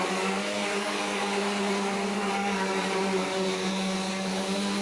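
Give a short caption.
2005 Bissell CleanView Revolution Deluxe upright vacuum cleaner running steadily while it is pushed back and forth over a rug, its motor hum wavering slightly in pitch with each stroke.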